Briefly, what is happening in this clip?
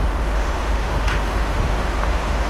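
Outdoor ambience: a steady rushing hiss that grows slowly louder, with short scattered bird chirps and a few faint clicks.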